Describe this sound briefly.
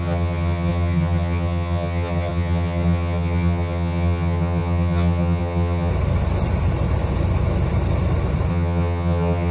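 Heavy diesel trucks idling, a steady low hum that does not change.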